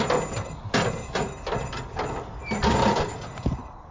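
Knocks, scrapes and rustling as a man climbs up out of a narrow escape hatch, his body and hands bumping against the hatch frame. A handful of separate bumps, the loudest about three seconds in.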